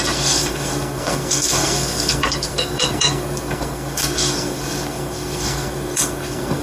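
Chopsticks clicking and clinking against plates as fried chicken gizzards are picked up and eaten: scattered light clicks, a few in quick succession around the middle and the sharpest about six seconds in, over a faint steady hum.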